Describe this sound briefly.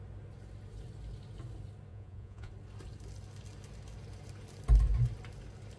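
Chopped onion frying in oil in a wok over a steady low hum.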